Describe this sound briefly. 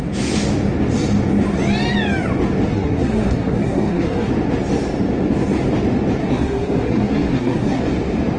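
Two tomcats yowling at each other in a fight standoff.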